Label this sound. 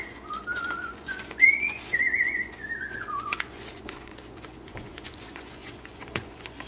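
parrot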